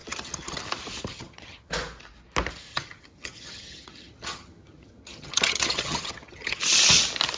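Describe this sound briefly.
Plastic food packaging and a shopping bag crinkling and rustling as groceries are handled and unpacked, in irregular bursts with short pauses between.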